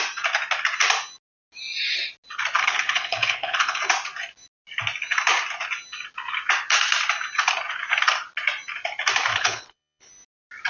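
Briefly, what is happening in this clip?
Computer keyboard typing, faint, in quick runs of keystrokes broken by short pauses.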